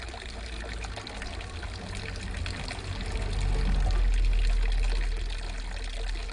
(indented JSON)
{
  "date": "2011-07-11 16:13:00",
  "description": "Florac, Rue du Thérond, the fountain",
  "latitude": "44.33",
  "longitude": "3.59",
  "altitude": "550",
  "timezone": "Europe/Paris"
}